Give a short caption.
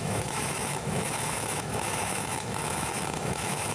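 MIG welding arc burning 0.035 solid steel wire on carbon steel under pure argon shielding gas.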